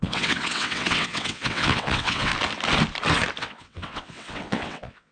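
Brown paper packaging being torn and crumpled by hand off a cardboard box, a dense rustling and ripping that dies away about four and a half seconds in.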